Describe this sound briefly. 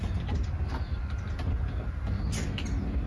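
Hummingbirds giving short, high chip notes, several scattered through, over a low steady background rumble.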